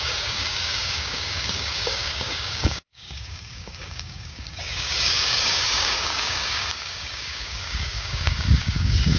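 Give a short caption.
Chili paste sizzling in hot oil in a wok, stirred with a wooden spatula.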